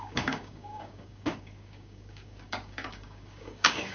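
Scattered light clicks and taps, then a louder run of knocks and rattles about three and a half seconds in as a shallow plastic tray is set down on a rubber-backed mat beside a springer spaniel. A short, faint dog whimper comes near the start.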